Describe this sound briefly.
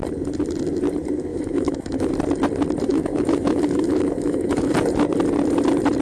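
Wind rushing over the microphone of a camera mounted on a moving road bicycle, a steady loud rush with road rumble, broken by scattered knocks and rattles from the bike.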